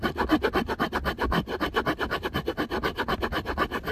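Small multitool wood-saw blade of an MKM Campo 8 sawing through a branch in rapid, even back-and-forth strokes, cutting easily, stopping right at the end.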